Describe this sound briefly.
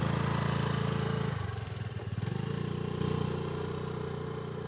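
A two-wheeler's engine running past.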